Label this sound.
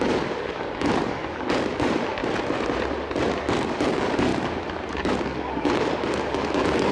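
fireworks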